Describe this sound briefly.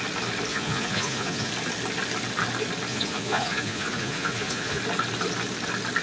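Chicken wings deep-frying in peanut oil in a cast-iron skillet: a steady sizzle with scattered small crackles.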